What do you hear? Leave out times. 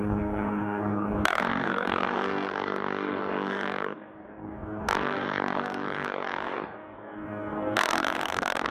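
Bell H-1 military helicopter's rotor and turbine engines running, the sound cut abruptly into short pieces.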